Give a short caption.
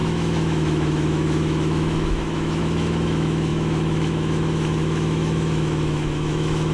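A four-wheel drive's engine running steadily.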